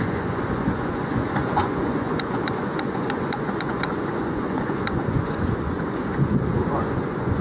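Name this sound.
footsteps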